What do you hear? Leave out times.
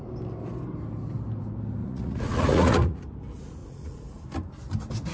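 Wooden camper cabinet doors being handled.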